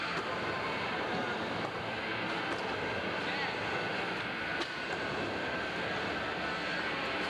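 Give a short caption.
Skateboard wheels rolling back and forth on a wooden vert ramp, a steady rolling noise, with a crowd of voices echoing in a large hall.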